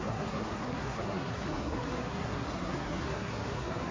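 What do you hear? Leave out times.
River water pouring over a low dam and churning into whitewater over the rocks below: a loud, steady, unbroken rush.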